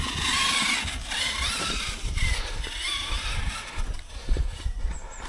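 Losi LMT Grave Digger RC monster truck's electric brushless drivetrain whining as it is driven, the high pitch rising and falling with the throttle and fading in the second half.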